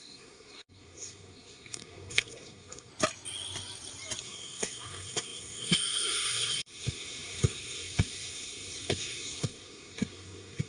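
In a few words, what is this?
bamboo stake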